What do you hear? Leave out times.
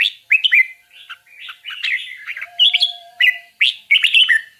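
Bulbul nestlings chirping in quick, dense runs of short high calls, begging to be fed.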